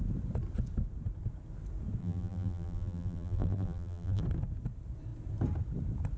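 Wind buffeting the microphone in a low, continuous rumble, with a few light clicks or small splashes scattered through it.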